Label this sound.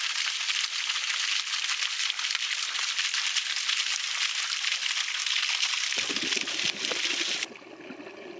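water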